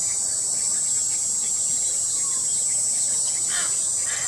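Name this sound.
insects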